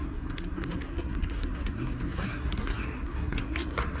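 Cat crunching dry kibble: an irregular run of short, sharp crunches and clicks over a steady low rumble.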